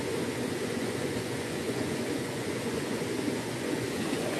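Steady rushing of a fast-flowing forest stream, an even noise with no separate events.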